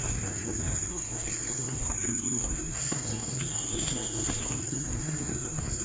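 A constant high-pitched insect drone over a steady low rumble.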